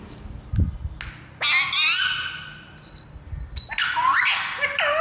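Indian ringneck parrot vocalizing in two high-pitched squawky bursts, one about one and a half seconds in and a longer one from about four to five seconds in, with a few light clicks before the first.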